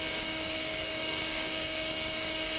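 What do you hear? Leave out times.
Skywalker FPV plane's electric motor and propeller running at a steady high pitch, heard from the onboard camera over a steady rush of air.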